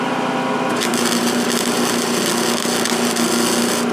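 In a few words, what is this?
welder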